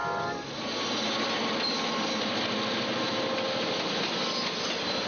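Diesel-hauled passenger train passing close by, led by an EMD F-unit locomotive: a steady rush of engine and wheel noise with a fast rattle of wheels over the rail joints. It starts under half a second in, as a held chord of tones cuts off.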